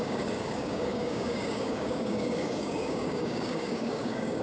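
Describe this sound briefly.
Norfolk Southern diesel freight locomotive sounding its horn in several blasts.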